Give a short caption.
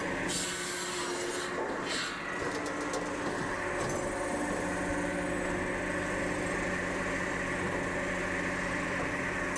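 Japa 700 firewood processor running steadily, driven through its PTO shaft, as a log is fed along the infeed.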